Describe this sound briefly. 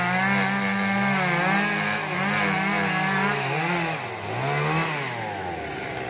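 Two-stroke chainsaw cutting through a felled coconut palm trunk, its engine pitch dipping and rising several times as the chain bites into the wood.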